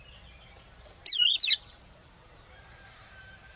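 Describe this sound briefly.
Oriental magpie-robin (kacer) calling in about a dozen short, separate bursts. Some are whistled notes that fall in pitch; others are very high, rapid fluttering notes. This is the agitated 'konslet' calling used as a lure to set rival magpie-robins calling.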